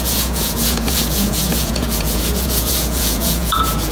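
Gloved hand rubbing baby powder over bare skin: a dry brushing in quick repeated strokes, with a short squeak near the end.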